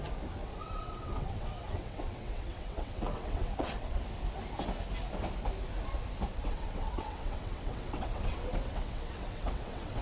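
Durango and Silverton narrow-gauge train cars rolling along the track: a steady low rumble with irregular clicks and clacks of the wheels on the rails.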